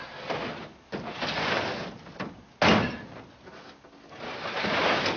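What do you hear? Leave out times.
Concrete blocks being shifted across a pickup truck's bed.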